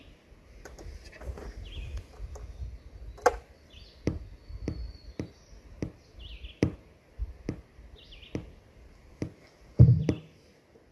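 A bird chirping over and over, a short high call every second or two, over knocks and clunks from an instrument and gear being handled on a wooden stage, with one heavy thump about ten seconds in. A few plucked string notes sound near the end as the instrument is readied.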